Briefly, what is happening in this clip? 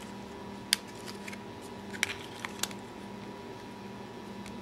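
A paper book match being handled and pulled from its matchbook, a few sharp clicks and rustles.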